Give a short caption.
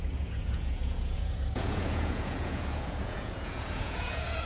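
BMW X5 SUV driving: a steady low engine and road rumble heard inside the cabin.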